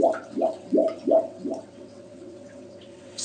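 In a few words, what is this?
toilet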